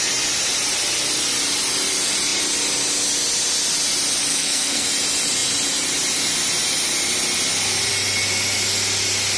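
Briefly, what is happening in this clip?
Diamond concrete-cutting saw running continuously through reinforced concrete, a loud steady high-pitched hiss over a motor hum that shifts in pitch.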